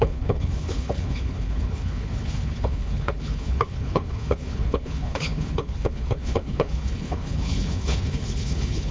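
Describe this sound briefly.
Heavy meat cleaver chopping roast meat on a thick round wooden chopping block: quick runs of sharp knocks with short pauses between, over a steady low rumble.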